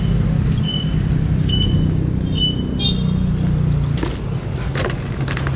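An engine idling with a steady low hum, with a short high beep repeating about once a second until about two and a half seconds in. After that, keys rattle and a latch clicks several times as a motorcycle top box is unlocked.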